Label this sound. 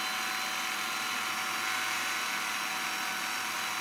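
milling machine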